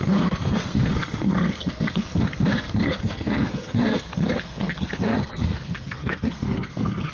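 A dog making a rapid run of short, gruff growl-like vocalizations, about three or four a second, that cuts off abruptly near the end.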